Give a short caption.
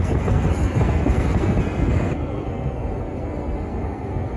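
Diesel-hauled train running with a steady rumble.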